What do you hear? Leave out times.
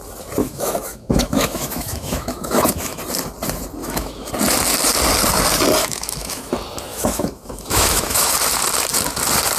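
Paper wrapping crinkling and rustling as a figurine is pulled from a paper shopping bag and unwrapped from crumpled yellow paper, with irregular sharp crackles and a few longer stretches of steady rustling.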